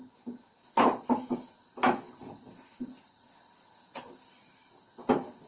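Long thin wooden rolling pin knocking and rolling on a wooden board as dough is rolled out into a thin sheet: a string of irregular clacks, the loudest about a half and one and a half seconds in.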